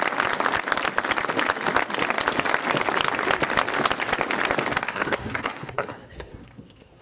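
Audience applauding, dense clapping that dies away about five and a half seconds in.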